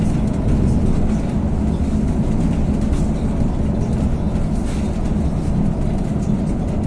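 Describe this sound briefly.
Interior of an Iveco bus driving along a road: a steady low engine drone and road rumble.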